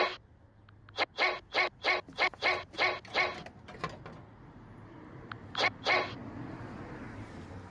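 A dog barking repeatedly: one bark at the start, then a quick run of about eight barks over the next two seconds, and two more about six seconds in. A steady rushing noise builds during the second half.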